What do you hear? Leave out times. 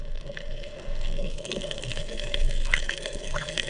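Seawater sloshing and gurgling around a waterproof action-camera housing as it moves at and under the surface, sounding muffled.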